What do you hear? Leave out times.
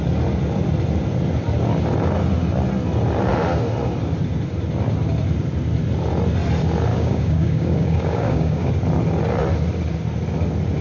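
A line of small race motorcycles, a Honda CBR125 single among them, idling together with a steady low drone.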